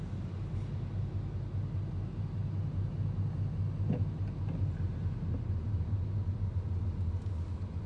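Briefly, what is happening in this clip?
Road noise heard inside a moving car's cabin: a steady low rumble of tyres and engine.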